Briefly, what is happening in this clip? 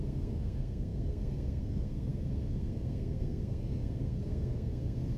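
Cabin noise of a Boeing 767-300ER landing, heard at a window over the wing: a loud, steady rumble of engines and airflow.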